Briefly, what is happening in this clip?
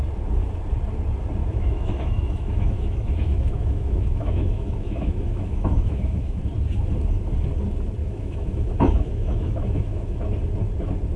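Passenger train running at speed, heard from inside the carriage.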